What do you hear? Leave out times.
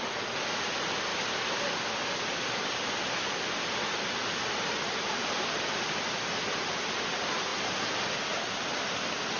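Mountain stream rushing and splashing over rocks, a steady, unbroken wash of water noise.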